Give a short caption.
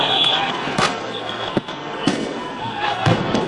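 Police weapons firing to disperse a crowd: about seven sharp bangs at uneven intervals.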